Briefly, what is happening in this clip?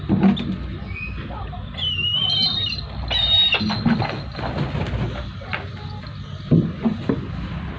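Wing flaps of a tethered brahminy kite flapping off a gloved fist, in several flurries, along with short, high, wavering bird calls a few times.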